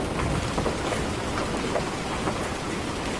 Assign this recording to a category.
Soundscapes > Nature